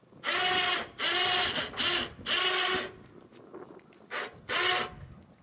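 Rugcel electric winch on a log crane running in six short start-stop bursts, a steady motor whine in each, hoisting a log held in logging tongs.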